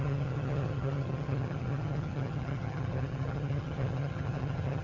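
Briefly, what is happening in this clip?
Mahindra tractor's diesel engine running while the tractor is driven.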